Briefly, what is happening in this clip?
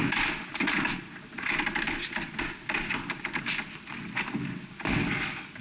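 Irregular knocks and thumps of shoes on a wooden floor and hands on a wooden railing gate, as the gate is rattled and climbed over.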